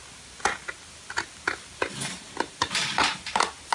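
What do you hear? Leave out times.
Scissors snipping through pink card in a run of short, irregular cuts.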